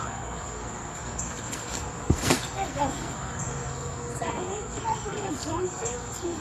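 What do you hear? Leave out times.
Insects singing in a steady high tone throughout.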